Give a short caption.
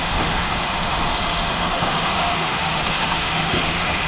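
Steam tank locomotive running slowly into the platform: a steady running noise with a low steady hum and a few faint clicks.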